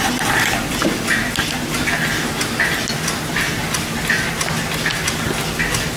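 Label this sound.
mantel clock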